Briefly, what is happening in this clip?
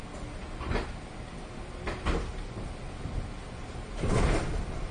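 Electric commuter train running, heard from inside the carriage.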